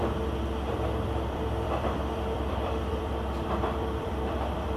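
A KiHa 120 diesel railcar heard from inside the cabin: a steady low rumble with a constant hum, and a few faint clicks about 2 and 4 seconds in.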